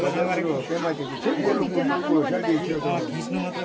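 Speech: men talking, with more than one voice at once.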